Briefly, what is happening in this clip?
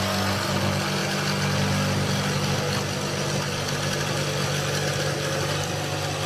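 Corded jigsaw cutting through a ply board, the motor and blade running steadily.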